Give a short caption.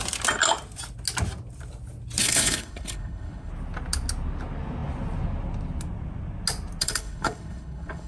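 Oil filter being loosened with a cup-type filter wrench on a ratchet and extension.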